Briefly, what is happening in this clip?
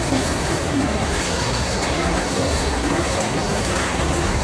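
Freight train's tank cars and covered hoppers rolling past close by, a steady rumble of wheels clacking over the rails with a faint high squeal now and then.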